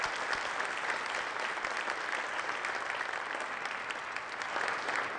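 Audience applauding: many hands clapping together, dying away at the very end.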